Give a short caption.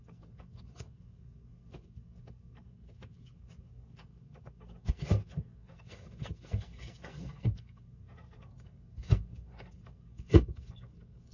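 Sticker sheet and backing paper being handled and peeled: quiet scattered rustling and crinkling, with a few sharp taps.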